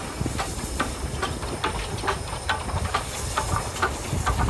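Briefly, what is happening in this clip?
1920 Cockerill vertical-boilered steam tank engine rolling slowly along the track. A low rumble carries a run of irregular clicks and knocks from its wheels and motion.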